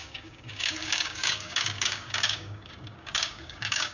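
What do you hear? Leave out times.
Marbles clacking and rattling down a plastic marble run.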